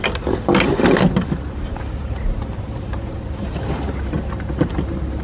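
Rope being handled on deck: a few short rustles and knocks in the first second and a half, then only a steady low hum.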